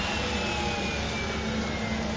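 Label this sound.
machine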